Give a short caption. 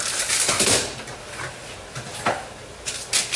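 Plastic packaging of Pillsbury turkey-shaped cookie dough crinkling and tearing as the box and tray are opened and handled, with a few sharp clicks.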